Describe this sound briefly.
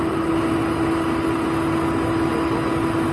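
Ford utility bucket truck's engine running steadily with a held hum, kept running to power the boom.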